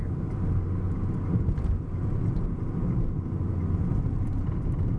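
Fiat 500 Abarth heard from inside the cabin while driven on a track: a loud, steady low rumble of engine and road noise, with no clear engine note standing out.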